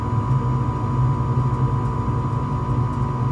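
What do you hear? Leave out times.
Rheem gas furnace running just after ignition: its inducer motor and burners make a steady low rumble with a steady high tone over it. The circulating blower has not come on yet while the heat exchanger warms up.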